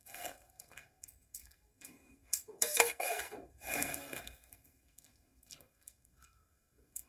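Metal spoon scraping and clinking against a steel saucepan as boiled spinach is scooped out into a bowl of cold water. The clatter is irregular, loudest about two and a half to three and a half seconds in, then thins to a few light ticks.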